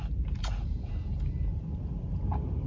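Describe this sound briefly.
Close-up mouth sounds of chewing brown sugar tapioca pearls and sipping tea through a wide boba straw, in two spells of scratchy chewing noise with a few sharp clicks between them, over a low steady rumble.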